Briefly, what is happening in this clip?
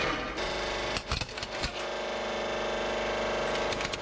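Hydraulic press running with a steady motor hum as its ram crushes toys.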